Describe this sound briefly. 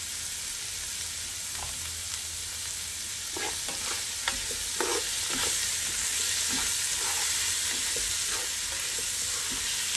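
Igado sizzling steadily as it fries in a pan.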